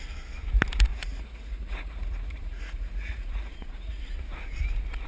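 Low wind rumble on a body-worn camera's microphone while someone climbs a rope up a wooden wall, with a cluster of sharp knocks about half a second in and fainter bumps later as hands, feet and body hit the boards.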